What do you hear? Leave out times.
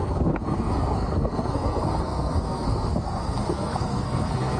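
Car on the move.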